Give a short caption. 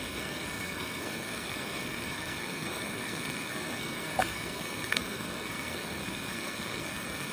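Fast, shallow stream water rushing over rocks: a steady, even rush.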